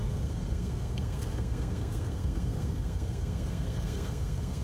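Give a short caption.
Steady low rumble.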